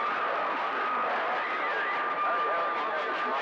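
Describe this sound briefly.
CB radio receiver audio: weak, garbled voices that cannot be made out, under static.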